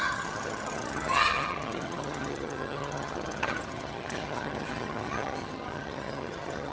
Children play and biking. People chatting at the coffee shops nearby.